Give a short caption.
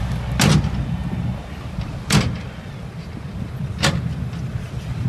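Heavy diesel dump-truck engines running low and steady.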